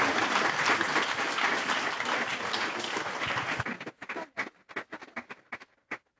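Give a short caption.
Audience applauding.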